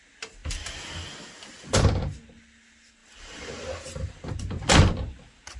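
Closet doors sliding along their track and closing with a knock, twice, about three seconds apart.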